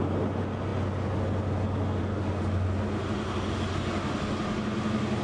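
Jet engines of the Red Arrows' nine BAE Hawk T1 jets flying over in close diamond formation: a steady, loud rumble with a low hum, easing slightly near the end.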